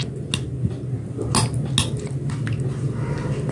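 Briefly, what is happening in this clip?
Metal spoon stirring cream cheese and milk in a glass bowl, clinking against the glass now and then.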